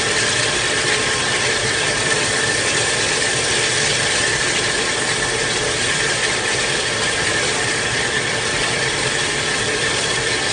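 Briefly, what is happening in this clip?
Steam tank locomotive standing at the platform, simmering with a steady, unchanging mechanical hiss.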